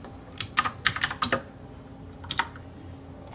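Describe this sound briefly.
Scattered, irregular keystrokes on a computer keyboard.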